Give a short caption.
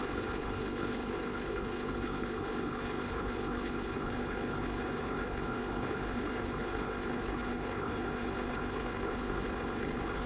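Arid Bilge drying system's newly replaced compressor motor running with a steady hum of several tones.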